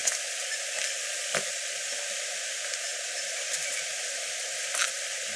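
Light rain falling: a steady hiss with a few louder, sharp drop taps at irregular moments.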